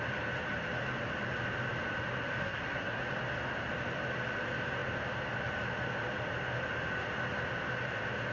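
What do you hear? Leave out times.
Nuri third-stage 7-tonne-class kerosene and liquid-oxygen rocket engine in a sustained test firing on an altitude-simulation stand: a loud, unbroken rushing roar with a steady high whistle-like tone running through it. The steady, unchanging sound is that of a stable long-duration endurance burn.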